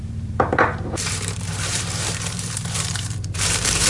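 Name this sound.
plastic bag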